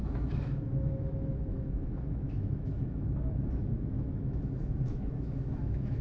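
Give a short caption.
Argo Parahyangan passenger train running along the track, heard from inside the carriage as a steady low rumble.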